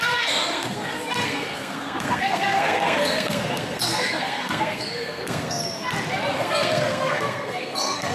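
A basketball being dribbled on a hardwood gym floor during a game, with sharp knocks throughout, short high squeaks, and spectators talking and calling out.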